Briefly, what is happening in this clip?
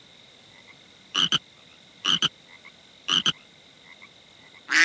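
Frog croaking.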